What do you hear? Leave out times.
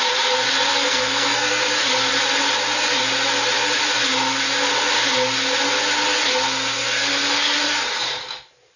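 Magic Bullet personal blender running loud, puréeing canned apples and sugar water into applesauce; its motor whine wavers slightly as the contents churn.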